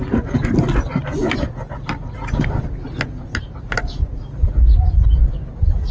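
Month-old puppies moving about on wooden decking: faint scattered clicks and scuffs of small paws and noses, with a low rumble about four and a half seconds in as fur brushes close to the microphone.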